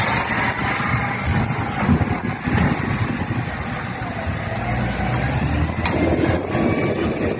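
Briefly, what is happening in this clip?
Heavy vehicle engines running in a steady low rumble.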